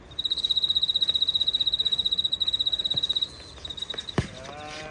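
Pea whistle blown in a long trilling blast for about three seconds. A sharp thump follows about four seconds in, then a brief shout.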